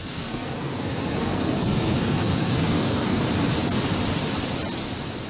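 Ocean surf surging and breaking against lava pouring into the sea, a rushing noise that swells over about two seconds, holds, then fades away.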